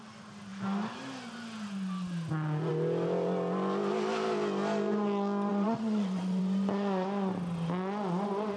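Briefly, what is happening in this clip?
Kia Picanto rally car driven flat out on a tarmac stage, its engine revving up through the gears and dropping on each shift and on braking, heard over several passes.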